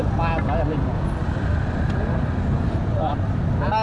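Steady low rumble of city street traffic, with a few short words of a man's voice at the start and shortly before the end.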